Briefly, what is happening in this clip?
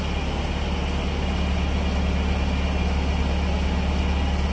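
Concrete mixer truck's diesel engine running steadily with its drum turning while it discharges concrete down the chute into a skid steer's bucket.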